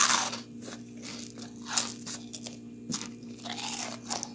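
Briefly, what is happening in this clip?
A person biting into and chewing crisp oven-baked butter-and-sugar bread-crust sticks.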